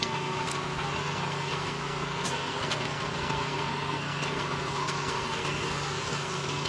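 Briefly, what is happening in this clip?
A steady engine-like hum runs throughout.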